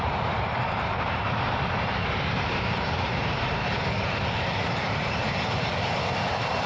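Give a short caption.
Boeing 747-400 on final approach, its four turbofan engines running in a steady jet roar at landing power.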